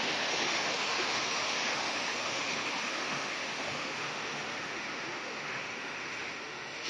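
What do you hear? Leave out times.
Mountain stream rushing over rocks in a small cascade, a steady rush of water that grows gradually fainter.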